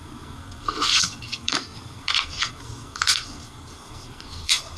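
White plastic back cover of a Samsung Galaxy J5 being pressed onto the phone, its clips snapping into place in several sharp clicks, with a brief scrape of plastic sliding over plastic about a second in.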